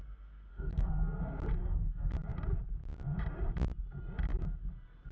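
Radio-controlled rock crawler driving: its electric motor whines in short bursts of throttle over a heavy low rumble, with many sharp clicks and knocks.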